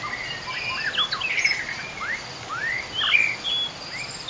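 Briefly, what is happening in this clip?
A chorus of small birds chirping: many quick, overlapping calls that sweep down in pitch, over a faint steady high insect drone and the soft hiss of light rain.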